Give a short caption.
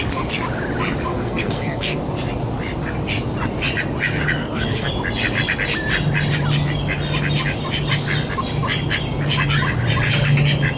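Canada goose goslings and adult geese feeding on the ground.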